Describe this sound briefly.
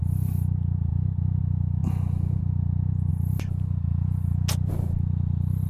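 Yamaha Tracer 900 GT's three-cylinder engine idling steadily while the bike stands still.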